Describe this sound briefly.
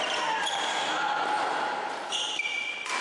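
Badminton doubles rally in a large, echoing sports hall: repeated sharp racket hits on the shuttlecock and footfalls on the wooden court, with voices talking throughout.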